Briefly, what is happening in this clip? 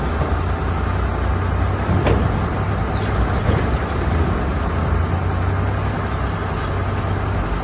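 Heavy diesel earthmoving machinery working: a steady low engine drone with a few sharp knocks and clanks.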